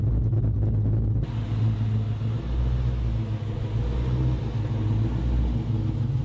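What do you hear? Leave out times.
Pickup truck's freshly built engine with a new cam idling steadily, with a slight chop in the idle, heard at the exhaust.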